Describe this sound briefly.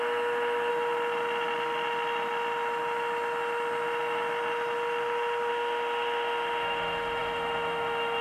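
Handheld mini rotary grinder running at a steady high whine while its bit cuts through PVC pipe, with a gritty rasp of the cut under the whine.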